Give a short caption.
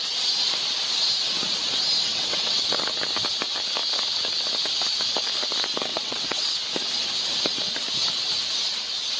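Steady rain falling on forest foliage and a wet wooden boardwalk, with many scattered drop ticks, under a continuous high-pitched drone of summer cicadas.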